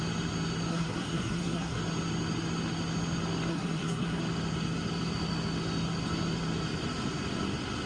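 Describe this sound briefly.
Twin-engine Cessna 340's turbocharged six-cylinder piston engines and propellers running at low taxi power, heard inside the cockpit as a steady drone.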